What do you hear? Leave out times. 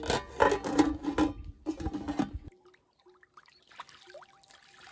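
A wooden spoon stirring a pot of bone broth.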